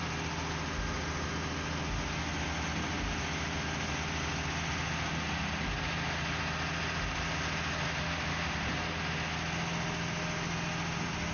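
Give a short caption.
Diesel engine of a concrete pump running steadily while it pumps concrete through the hose.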